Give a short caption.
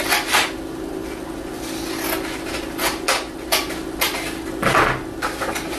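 Scissors snipping through construction paper in short, separate cuts, with paper rustling as the folded paper tube is handled, over a steady low hum.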